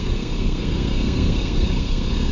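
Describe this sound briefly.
Steady rumble of wind buffeting the camera microphone and tyres rolling over a stony dirt track, from a moving mountain bike.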